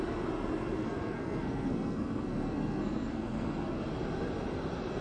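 Steady rumble and whine of aircraft engines running on the airport apron, holding at an even level throughout.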